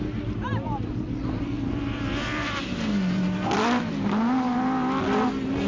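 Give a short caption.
Autocross special race car's engine revving hard on a dirt track, its pitch rising and dropping again and again as it accelerates, lifts and shifts through the corners.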